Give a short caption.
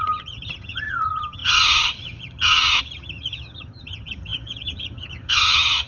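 Alexandrine parakeets calling.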